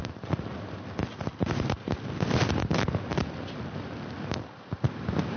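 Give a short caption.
Wind buffeting and crackling on the microphone of a moving motorcycle: irregular sharp pops.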